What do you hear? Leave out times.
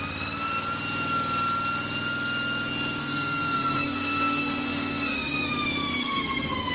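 Kubota RD 85 DI single-cylinder diesel engine running with a high, jet-like whistling whine over its rumble.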